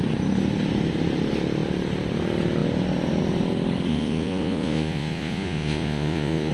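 A small engine running steadily, its pitch holding much the same throughout.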